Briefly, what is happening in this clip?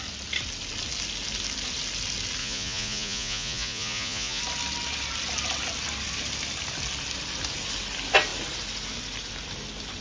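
Chilli paste, shallots and lemongrass sizzling in an aluminium wok while a metal spatula stirs and scrapes against it, with many sharp clicks.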